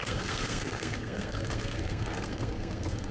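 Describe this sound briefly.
Steady low hum of a café interior.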